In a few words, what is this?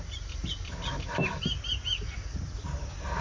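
knife chopping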